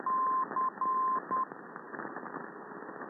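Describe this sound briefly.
Non-directional beacon received on a software-defined radio in AM mode: a tone keys the beacon's Morse-code identifier in short and long beeps.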